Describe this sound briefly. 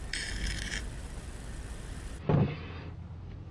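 Metal chainsaw parts being handled and fitted together.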